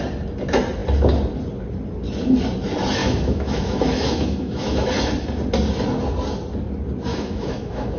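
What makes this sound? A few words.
metal parts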